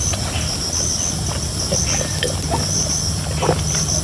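Insects chirping in a steady, high, pulsing trill, with a few faint clicks.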